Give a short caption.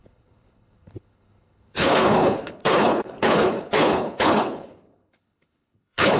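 Pistol shots with a short ringing tail.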